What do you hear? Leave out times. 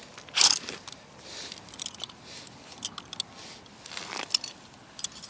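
Steel ice anchor and drill anchor adapter clinking and rattling, with a few short scraping bursts of metal against ice.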